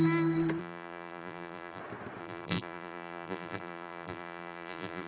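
A long held sung note ends about half a second in. After it come faint, scattered clicks of typing on a computer keyboard.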